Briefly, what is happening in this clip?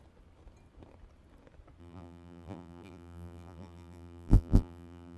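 Light clicks and clinks of a metal spoon in a glass bowl of milk, with soft eating sounds.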